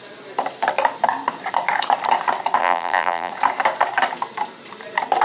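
A spoon stirring a thick mango-yogurt blend in a stainless-steel mixer jar, with quick irregular clinks and scrapes against the metal sides. The stirring starts about half a second in and pauses briefly near the end.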